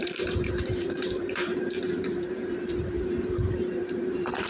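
Thick Honduran cream squeezed from a plastic bag, dropping and squishing into a pan of shredded chicken, with scattered faint clicks.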